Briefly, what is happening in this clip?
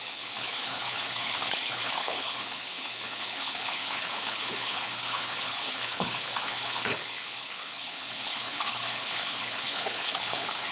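Chicken wings frying in hot oil in a pan: a steady sizzling hiss. A few knocks of kitchen utensils cut in.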